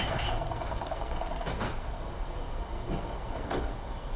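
A 1984 Camaro Z28's 5.0-litre V8 cuts out right at the start, leaving a quiet stretch with a few light clicks, and begins cranking again just at the end.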